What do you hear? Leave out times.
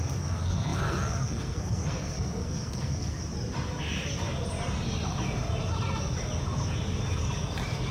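Breeding chorus of Indian bullfrogs (Hoplobatrachus tigerinus), males calling in a pond, heard faintly, with a steady high insect trill running underneath.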